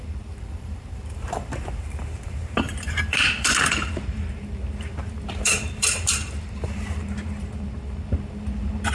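Steel crucible tongs and a clay-graphite crucible clanking as they are set down after pouring aluminum: a loud metallic clatter about three and a half seconds in, then three lighter clinks about two seconds later, and a short rattle near the end.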